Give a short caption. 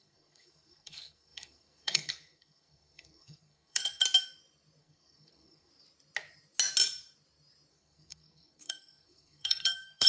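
Metal spoon clinking against a glass bowl while scooping out chopped mint in lemon water: a series of sharp clinks at irregular intervals, some in quick pairs, each with a short ring.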